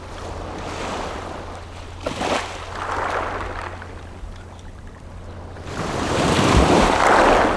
芙蓉澳, Nangan Township - Small beach
Small beach, Small pier, Birds singing, Sound of the waves
Zoom H6+ Rode NT4